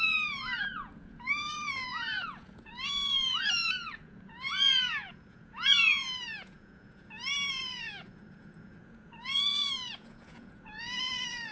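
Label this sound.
kitten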